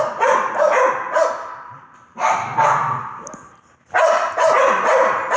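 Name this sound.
dog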